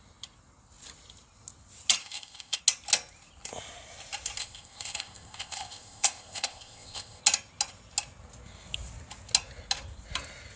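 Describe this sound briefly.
Scattered small metallic clicks and taps of a bolt and nut being threaded by hand onto a bicycle drum-brake arm to fasten the brake cable.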